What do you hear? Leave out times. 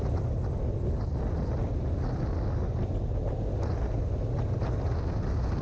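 Steady, loud wind rush over the microphone of a motorcycle-mounted camera at road speed, a continuous low rumble with the bike's running noise mixed in.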